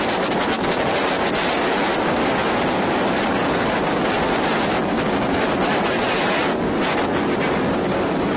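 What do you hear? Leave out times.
Heavy wind buffeting the phone's microphone, steady and very loud, over water rushing along the hulls of a 30-foot Shuttleworth trimaran sailing fast.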